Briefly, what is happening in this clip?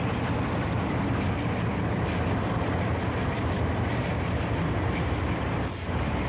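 Diesel freight locomotives working a long freight train up a grade: a steady, loud engine drone over the rumble of the passing cars, with a few brief high hisses or squeals.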